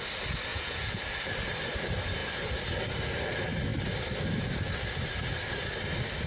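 Steady hiss of a stove heating water and sugar in a hot non-stick pan for sugar syrup, with irregular low rumbles through it.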